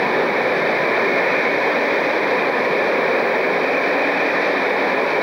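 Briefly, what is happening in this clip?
An InterCity electric train at a station platform, making a steady, unbroken noise with no horn and no clear wheel-beat.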